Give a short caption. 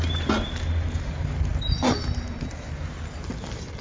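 A spatula stirring a grain mixture in a large aluminium pot, knocking sharply against the metal a few times.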